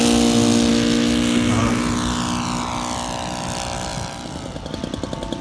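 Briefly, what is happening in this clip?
Radio-controlled scale warbird model's engine and propeller at full power on the takeoff run and climb-out, a steady note that grows fainter as the model climbs away.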